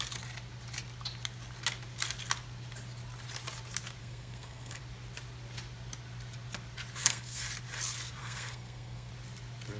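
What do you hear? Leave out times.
Cardboard baseball cards being handled and flipped through a stack: scattered light clicks and rustles over a steady low hum.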